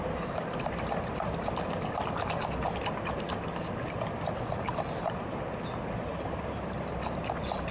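A stick stirring insecticide into water in a plastic jug, knocking against the jug in quick, irregular clicks. The clicks come in two runs, a long one and then a shorter one near the end.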